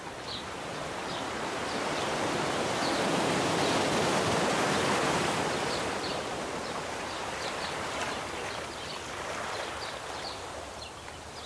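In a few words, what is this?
ocean waves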